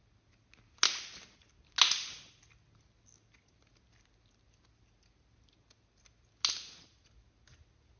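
Clear glitter slime being squeezed and pressed by hand, giving sharp squelching pops: two in quick succession about a second in and one more near the end, each dying away within half a second, with faint sticky clicks between.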